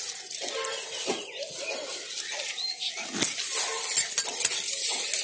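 Leaves and twigs of a lemon tree rustling and crackling as the branches are handled, with a cluster of sharp clicks about three and a half to four and a half seconds in.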